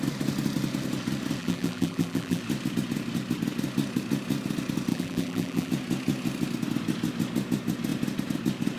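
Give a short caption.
Polaris Pro RMK 800 snowmobile's two-stroke engine idling with a fast, even pulsing.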